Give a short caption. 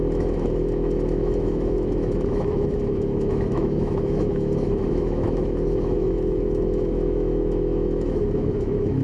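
Polaris 1000 XP side-by-side's twin-cylinder engine running steadily while driving.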